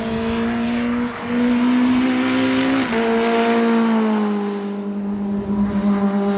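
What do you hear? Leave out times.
Mitjet 2.0 race cars' Renault 2.0-litre four-cylinder engines running hard on track, the engine note climbing in pitch several times and changing abruptly between climbs as the cars accelerate and shift.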